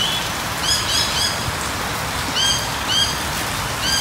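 Small birds chirping: short high chirps repeated in quick runs of three or four, several runs in a row, over a faint low rumble of background noise.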